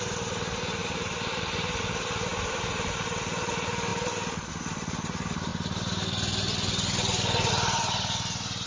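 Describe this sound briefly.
Lifan 168F 5.5 hp single-cylinder gas engine of a kids' go kart running steadily as the kart drives along.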